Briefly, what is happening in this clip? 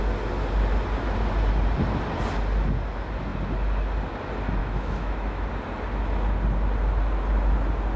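Freight train of open-top hopper cars rolling past, the wheels clicking and rattling over the rails.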